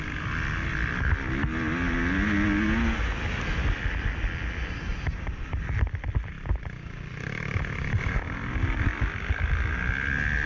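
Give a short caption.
Motocross bike engine revving up and down as the rider works the throttle, heard from a bike- or helmet-mounted action camera under heavy wind buffeting.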